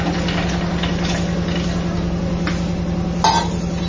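Water poured from a steel bowl into a plastic blender jar of butter and ice, then a single sharp metallic clink with a short ring about three and a half seconds in as the steel bowl is set down, over a steady low hum.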